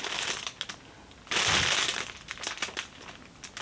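Clear plastic bag around a folded T-shirt crinkling as it is handled, with the loudest burst of rustling about one and a half seconds in.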